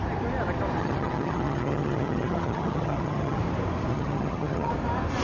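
Steady low engine rumble with traffic-like background noise and faint distant voices, and a short hiss near the end.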